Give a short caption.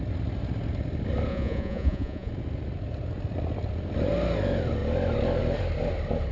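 BMW F 800 GS parallel-twin engine running under way as the motorcycle rides a rough dirt track, the throttle rising and easing at times.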